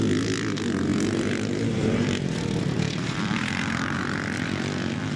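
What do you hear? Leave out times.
Classic motocross bikes racing, their engines revving hard and easing off in turn, with more than one engine heard at once.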